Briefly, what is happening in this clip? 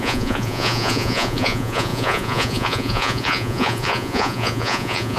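A person chewing and biting crunchy food close to the microphone: dense, irregular wet crunches and smacks.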